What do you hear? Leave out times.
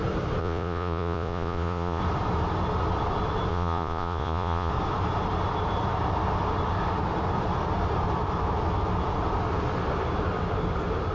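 VIRM double-deck electric train running on the line, heard from the driver's cab: a steady rumble of wheels on rail and running gear.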